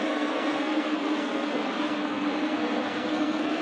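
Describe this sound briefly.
A pack of Legends race cars running on a dirt oval, many motorcycle-derived engines at high revs together. The engine notes rise in pitch again and again as the cars accelerate out of the turns.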